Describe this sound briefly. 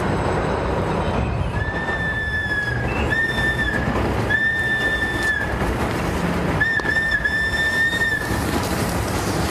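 A plastic whistle blown in a series of short and long blasts, about eight in all, each a steady shrill tone.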